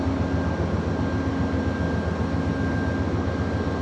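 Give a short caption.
Diesel locomotive of a standing Amtrak passenger train idling, a loud steady drone with a thin high tone held over it.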